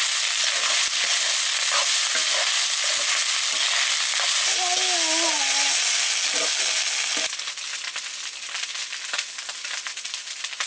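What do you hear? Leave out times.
Food frying in hot oil.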